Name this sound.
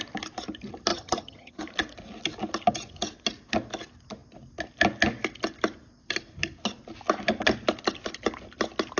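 kitchen utensil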